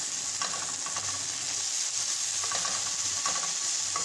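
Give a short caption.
Chopped tomato, onion and carrot frying in a nonstick pan: a steady high sizzle.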